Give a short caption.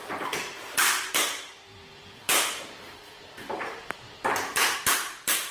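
Sharp plastic snaps and clicks, irregularly spaced and ringing briefly, as the wedges of a tile-levelling system are pressed into their clips with levelling pliers on large porcelain floor tiles.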